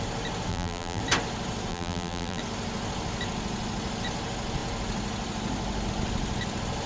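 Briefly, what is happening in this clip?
Volkswagen cherry-picker truck's engine idling steadily.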